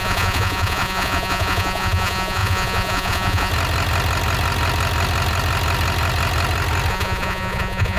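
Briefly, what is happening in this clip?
Warm 7.3 L Power Stroke V8 turbodiesel idling at about 700 rpm with its valve covers off, a steady, even diesel clatter.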